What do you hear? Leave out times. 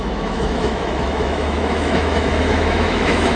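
Two-car ScotRail Class 156 diesel multiple unit crossing a stone viaduct: a steady low diesel engine drone under the rumble of wheels on rail, growing steadily louder as the train comes nearer.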